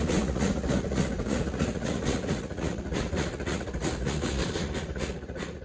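Steam rotary snowplow train working past: rapid, even steam exhaust beats, about four a second, over a heavy rumble, growing fainter as it moves away.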